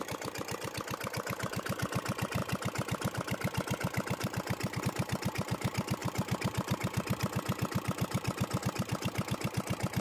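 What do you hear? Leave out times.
Royal Enfield Bullet single-cylinder engine running steadily at constant speed with an even, rapid beat, belt-driving a pump that lifts water from a well.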